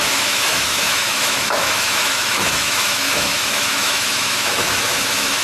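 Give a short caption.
Food sizzling in a frying pan on a gas stove.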